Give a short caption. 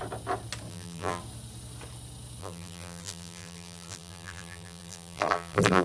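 Kitchen shears snipping through a skinned rabbit carcass: a scatter of short sharp snips.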